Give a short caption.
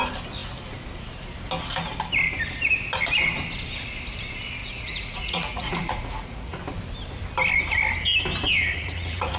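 A spoon stirring and turning cooked chicken biryani in a pot, with repeated scrapes and clicks against the pot. Birds chirp in the background in several short runs.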